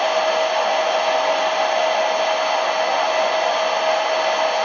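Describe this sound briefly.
Electric air pump running steadily with a constant motor whine as it inflates a large vinyl beach ball.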